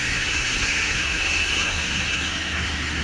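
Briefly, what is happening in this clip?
A vehicle engine running steadily with a constant rushing noise.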